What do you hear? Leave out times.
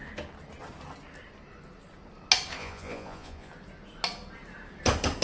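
A metal ladle knocking and scraping against a metal pan while stirring thick chickpea curry: a few separate sharp clinks.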